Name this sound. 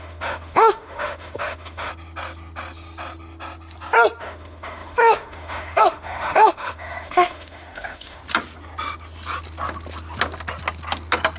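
dog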